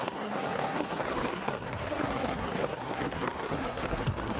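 Heavy rain falling steadily on a lake, a dense even patter of drops.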